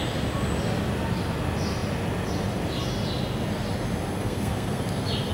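Steady low background rumble, with faint short high chirps recurring every second or so.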